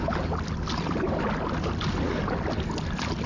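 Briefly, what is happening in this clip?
Wooden canoe paddle stroking through calm lake water.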